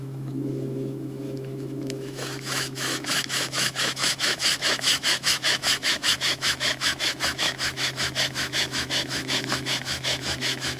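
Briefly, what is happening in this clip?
Bow drill in use: a wooden spindle spun fast back and forth by a double-rope bow, grinding in the notch of a wooden hearth board in an even rhythmic rasp. The friction is working up smoke toward an ember.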